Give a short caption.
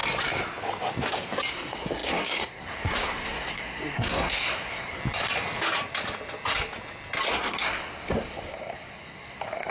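Irregular rustling, clicks and knocks of people moving about in a tent among bedding.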